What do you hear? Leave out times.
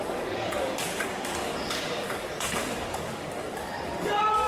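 Table tennis ball clicking off paddles and table during rallies, over the murmur of a crowd in a large, echoing hall.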